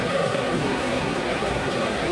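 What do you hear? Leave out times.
Steady whir and hum of an ÖBB class 1116 Taurus electric locomotive on a Railjet, standing at the platform with its cooling fans and transformer running. It holds several constant tones under the fan noise, with no change in pitch or level.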